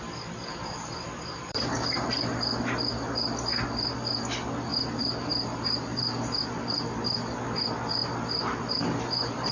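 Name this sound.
cricket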